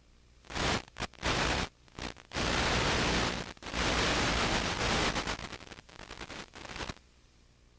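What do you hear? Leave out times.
Radio static from an analog FPV video link: sudden bursts of hiss and crackle, several short ones.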